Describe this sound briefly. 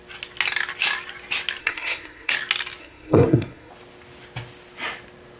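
Clinks and rattles from a spray paint can and hand tools being handled at the work table, in short clusters.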